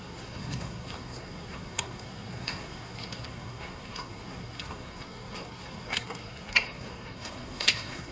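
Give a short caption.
Close-up mouth sounds of someone biting into and chewing a giant pepperoni pizza slice: scattered short, sharp crust crunches and mouth clicks over a steady low hum.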